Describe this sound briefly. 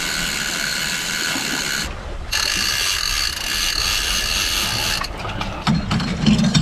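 Fishing reel's drag buzzing steadily as a hooked fish pulls line off the reel.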